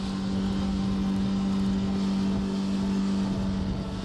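Outboard motor on a 22-foot bay boat running hard at a high, steady rpm, its note holding even while the boat is underway at speed.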